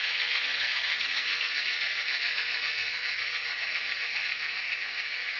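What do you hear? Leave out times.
Model train locomotive and freight cars rolling slowly along the track: a steady rattling hiss of metal wheels on rail and the locomotive's drive mechanism.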